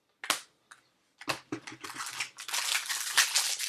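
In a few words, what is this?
card wrapper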